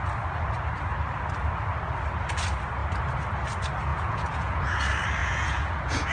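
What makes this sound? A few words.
bird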